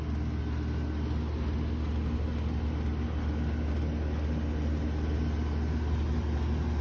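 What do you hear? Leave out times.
Outdoor air-conditioning condenser unit running, a steady low hum with a faint high tone above it.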